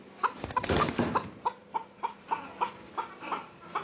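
Chocolate Silkie chicken calling: a loud, harsh outburst about half a second in, then a run of short, rhythmic clucks about three a second that weaken toward the end.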